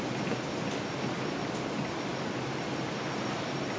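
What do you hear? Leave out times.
Steady room tone: an even rushing hiss in a meeting room.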